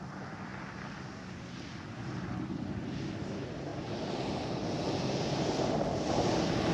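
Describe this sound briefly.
A car's engine running hard as the car drives past on a dirt road, with the hiss of its tyres on the loose surface.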